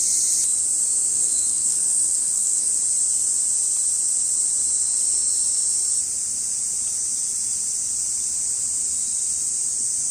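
A steady, high-pitched chorus of summer insects in woodland, running without a break and a shade quieter after about six seconds.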